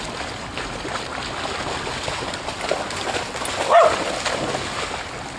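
A dog barks once, sharply, about four seconds in, over faint outdoor background.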